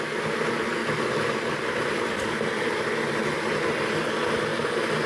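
Philips HD9350/90 stainless-steel electric kettle heating water: a steady hiss with a low rumble as the water works toward the boil, with a faint tick or two.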